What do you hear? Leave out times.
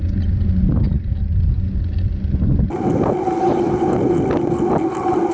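TerraTrike recumbent tricycle rolling along a paved path, heard from a camera mounted on the trike.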